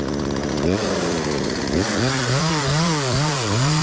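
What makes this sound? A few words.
chainsaw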